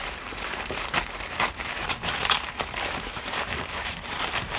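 Tissue paper crinkling and crackling in irregular bursts as hands handle and peel at a sticker seal to unwrap a parcel, with the sharpest crackle right at the start.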